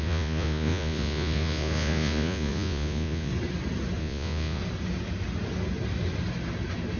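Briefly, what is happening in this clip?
Freight train of coal hopper cars rolling past: a steady, loud rumble of steel wheels on the rails.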